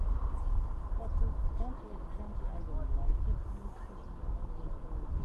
Kalemegdan, Belgrade - Priprema za koncert (concert preparation)
Belgrade, Serbia, 14 June 2011